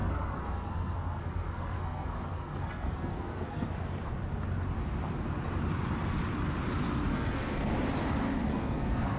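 Gusting wind buffeting a GoPro's microphone, a steady low rumble, mixed with road traffic noise.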